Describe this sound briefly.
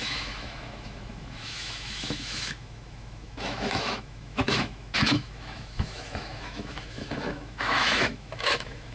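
Cotton-gloved hands handling a phone, its cardboard box and a plastic clip-on gamepad: short rubbing and sliding noises.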